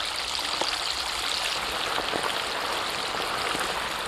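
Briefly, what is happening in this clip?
Marinated prawns sizzling steadily in hot oil in an iron kadai as they go in to deep-fry.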